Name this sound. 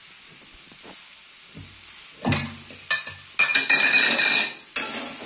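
spatula stirring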